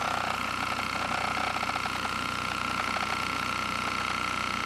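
Small piston Stirling engine driven in reverse by a high-speed electric motor at about 4,000 RPM, running steadily with a high whine. Driven this way it works as a refrigerator, pulling heat out of the displacer end.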